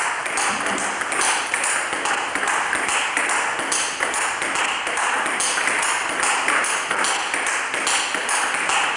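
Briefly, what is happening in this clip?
Table tennis rally.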